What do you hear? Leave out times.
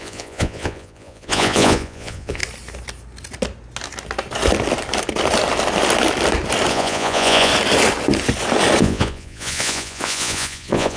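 Cardboard shipping box being opened by hand: scattered taps and scrapes as the packing tape is cut.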